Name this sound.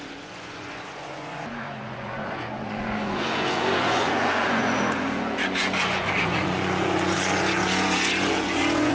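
race car engine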